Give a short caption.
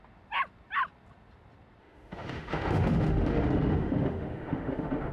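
A run of short, high yelping calls like a small dog's.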